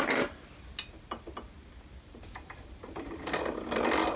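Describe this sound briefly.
Scattered clicks and a couple of knocks from a hex key and metal parts being handled.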